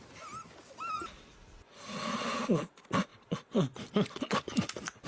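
Puppies whining with a few faint, high squeaks. About one and a half seconds in, after a cut, a Shiba Inu makes a fast run of short, falling-pitched sounds mixed with clicks, much louder.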